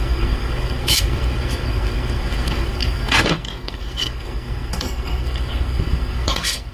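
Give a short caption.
Metal spoon and fork clinking and scraping against ceramic plates: about seven sharp clinks spread out.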